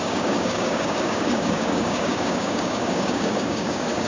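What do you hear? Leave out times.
Vardhman maize sheller running steadily under load as cobs are fed in and shelled kernels stream out, a continuous, even mechanical noise.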